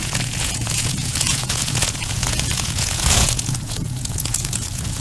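Wood fire crackling in a fireplace: frequent small pops and snaps over a steady low rumble of flame. A louder flurry of crackling comes a little past halfway, and a sharp pop comes near the end.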